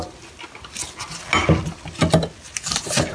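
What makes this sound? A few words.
brake pad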